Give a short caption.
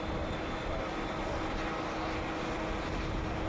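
Boeing 767-300 airliner's twin jet engines running at taxi power: a steady jet rumble and hiss with a constant held tone through it.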